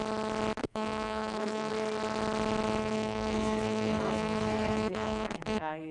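A loud, steady buzzing hum with hiss. It breaks off for an instant about half a second in and cuts off abruptly just before the end.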